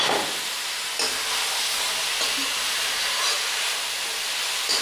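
Fresh pumpkin leaves and shoots sizzling and steaming in hot oil in a wok, a steady hiss broken by a few sharp strokes of stirring against the pan.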